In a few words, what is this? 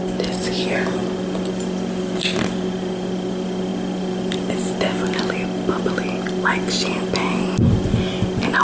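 fingernail tapping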